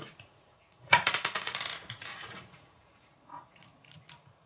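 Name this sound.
toy pieces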